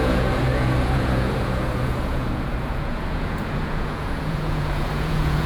Sec., Jianguo S. Rd., Da'an Dist. - Walking on the road
Traffic noise, Building site, Go into the convenience store, Pupils
25 June 2015, ~16:00